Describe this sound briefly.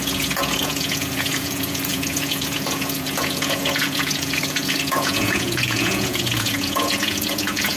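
Battered meat kebab pieces deep-frying in hot oil in a steel wok, bubbling and crackling steadily.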